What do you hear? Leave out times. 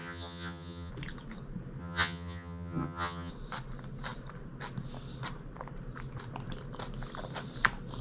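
A person chewing a mouthful of food close to the microphone, with irregular crunchy bites and wet mouth clicks.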